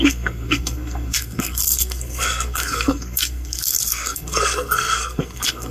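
Close-miked eating sounds: chewing and biting, with many short wet mouth clicks and soft crunches at an irregular pace, over a steady low hum.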